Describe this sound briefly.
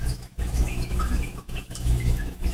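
Water trickling and dripping in a home fish tank: small, irregular drips and pops over a low steady hum.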